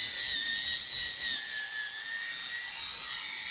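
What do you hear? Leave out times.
Handheld electric power tool with a foam-backed sanding disc running steadily with a high whine whose pitch wavers slightly under load, wet-sanding a yellowed plastic motorcycle headlight lens with fine-grit sandpaper.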